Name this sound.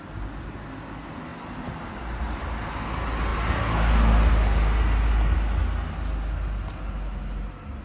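air filter housing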